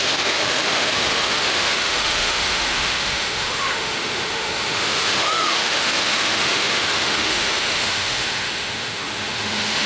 This is the sound of Weymouth beach approaching dusk, recording the sea gently encroaching further inward.